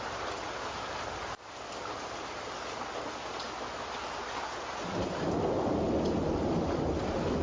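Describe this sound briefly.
Heavy rain pouring steadily.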